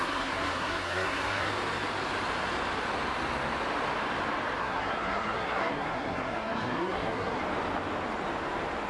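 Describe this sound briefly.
Steady city-centre traffic noise: cars and buses running on the surrounding streets.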